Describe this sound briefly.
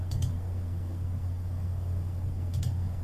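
Computer mouse clicks.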